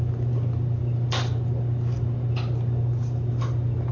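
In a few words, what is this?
cookies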